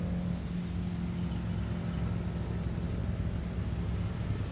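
Steady low rumble of a running engine, with a hum that fades out about half a second in.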